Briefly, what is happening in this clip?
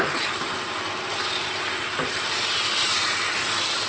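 Chicken and fresh shiitake mushrooms sizzling in sauce in a frying pan as a wooden spatula stirs them: a steady hiss that swells now and then, with a few light knocks of the spatula against the pan.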